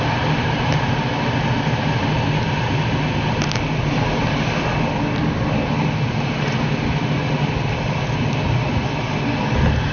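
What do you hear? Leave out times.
Passenger train hauled by SA137 diesel railbus, running along the track, heard from on board: a steady low rumble and drone of wheels on rail and running gear, with scattered sharp clicks.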